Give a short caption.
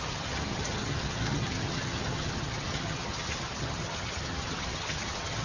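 Light rain falling steadily.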